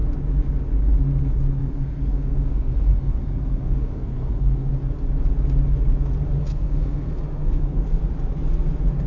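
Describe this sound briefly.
Toyota Rush driving along a rough rural road, heard from inside the cabin: steady low engine and road rumble.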